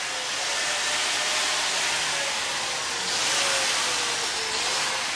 Welding and Hammering
Welding of metal along with the hammering of the metal being welded.